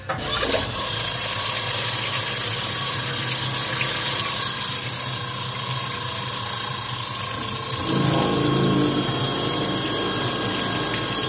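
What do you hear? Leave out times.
Machine spindle boring out the lifter bores of a Volvo cylinder head, running steadily under a stream of splashing coolant.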